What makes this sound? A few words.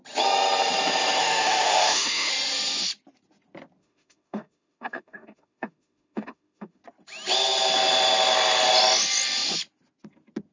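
cordless drill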